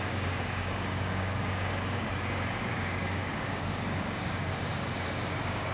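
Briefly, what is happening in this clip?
Steady low rumble of distant traffic with a hum, and faint short bird chirps scattered through it.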